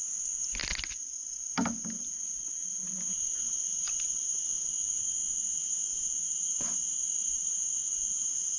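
Steady, high-pitched chorus of insects, with a second, lower insect drone joining about three seconds in. A cluster of loud clicks about half a second in and a sharp knock about one and a half seconds in stand out above it.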